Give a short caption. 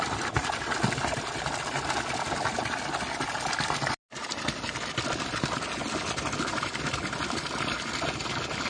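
Water pouring from a pipe outlet and splashing onto wet ground in a steady rushing stream.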